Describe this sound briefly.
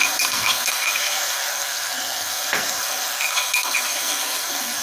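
Steel kitchen vessels clinking and knocking against each other and on the counter, a dozen or so sharp strikes.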